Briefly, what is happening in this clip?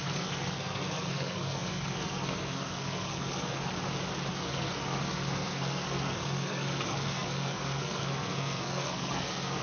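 Steady rain falling, an even patter with no breaks. Underneath it runs a low, steady hum of several layered tones that flicker slightly: the binaural-beat frequencies mixed into the rain track.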